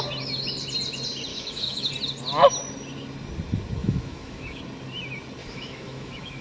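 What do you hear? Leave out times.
A goose honking over and over.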